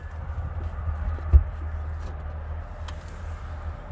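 A Jeep Wrangler's removable rear quarter glass panel being taken out by hand: faint handling ticks and one short knock about one and a half seconds in, over a steady low rumble.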